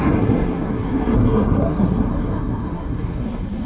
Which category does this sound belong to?
Soundscapes > Urban